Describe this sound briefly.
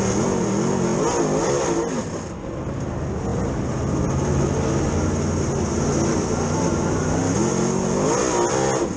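Super Late Model dirt race car's V8 engine heard on board at race speed.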